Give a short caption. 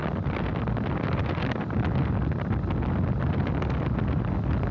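Wind buffeting the microphone on a moving motorcycle, over the steady running of a Yamaha FZS FI V2's single-cylinder engine at cruising speed.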